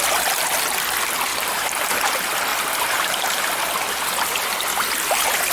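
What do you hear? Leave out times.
Continuous flowing, trickling water ambience, a steady rushing hiss with fine crackle and little low end.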